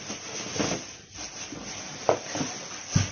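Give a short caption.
A few soft knocks and light rustles of things being handled, over a steady high hiss.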